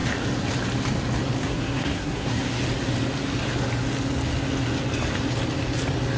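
Chopped guar beans with a tomato and green-chili paste sizzling in a pan as a spatula stirs them, with a few light clicks, over a steady low hum.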